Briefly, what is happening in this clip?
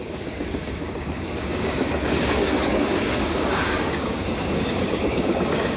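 Freight train's covered hopper cars rolling past close by: a steady rumble of steel wheels on rail with clicks as the wheels cross rail joints, swelling and easing as the cars go by.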